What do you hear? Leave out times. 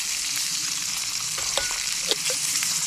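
Steak frying in butter in a cast-iron skillet, a steady sizzle.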